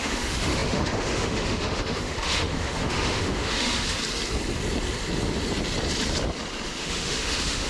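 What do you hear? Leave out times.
Steady rush of wind on the microphone over mountain bike tyres rolling on a wet, sandy gravel track, with occasional knocks as the bike goes over bumps.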